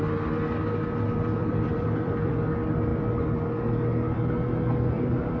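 Snowmobile two-stroke engine running steadily at a moderate trail speed, its pitch rising very slightly.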